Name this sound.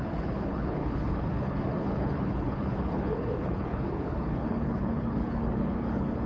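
ship engine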